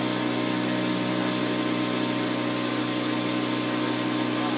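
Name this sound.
air tool motor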